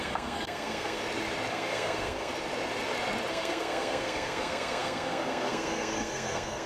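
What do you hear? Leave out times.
Electric-hauled passenger train passing close by.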